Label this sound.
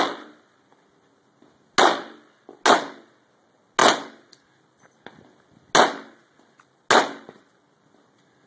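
pistol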